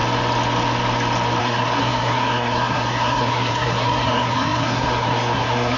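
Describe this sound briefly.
Reef aquarium sump running: a steady pump hum over the even rush of circulating water.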